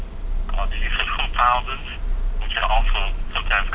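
Speech only: a person talking over a telephone line, the voice thin and cut off at low and high pitches, with short pauses and a steady low hum underneath.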